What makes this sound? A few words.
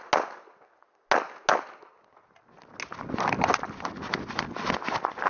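pistol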